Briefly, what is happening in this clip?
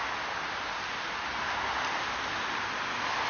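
Steady road traffic noise: a rushing of car tyres on the road that swells and eases gently as vehicles pass.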